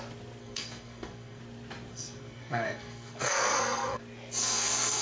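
Aerosol whipped cream can spraying in two hissing bursts, a short one and then a longer one of more than a second.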